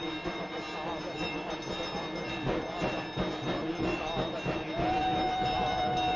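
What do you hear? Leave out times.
Conch shells blown in long steady blasts during the arati, each dropping in pitch as it stops.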